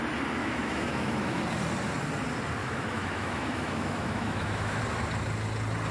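Street traffic: a car drives past close by, engine and tyres on the road, over steady traffic noise. A low engine hum grows stronger over the last couple of seconds.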